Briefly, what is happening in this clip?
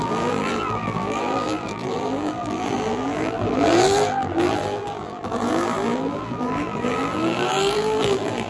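A car engine revving hard over and over.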